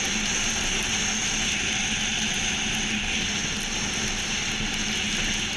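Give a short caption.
Monotype XV iceboat sailing across the ice: a steady rushing noise from its runners on the ice and the wind, with a constant low hum underneath.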